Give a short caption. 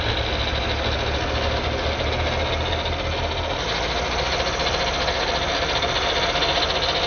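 New Holland L85 tractor's turbo diesel engine running under load, driving a PTO-driven two-stage snowblower that is throwing wet snow.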